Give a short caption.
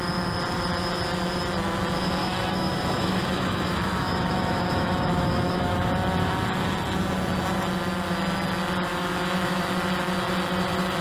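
Hubsan 109 quadcopter's motors and propellers whining steadily, heard from its onboard camera. The several tones shift in pitch now and then as the motors speed up and slow down.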